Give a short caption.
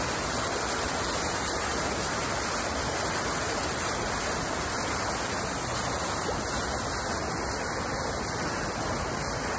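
Water cascading from the bowls of a tiered fountain and splashing into its basin: a steady, even rush of falling water.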